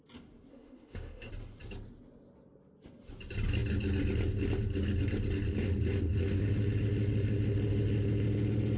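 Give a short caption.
Engine of a 1978 Chevrolet pickup being cold-started. It cranks in two short tries.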